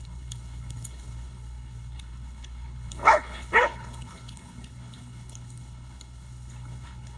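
Herding dog barking twice in quick succession, two short barks about half a second apart.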